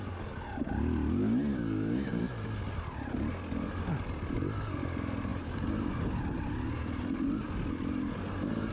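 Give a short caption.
Enduro motorcycle engine running hard, its revs rising and falling over and over as the throttle is worked.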